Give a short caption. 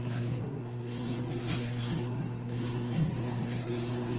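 Intermittent rubbing and scratching as hands and a hanging lattice of strips brush against a paper backdrop, with a few light clicks, over a steady low electrical hum.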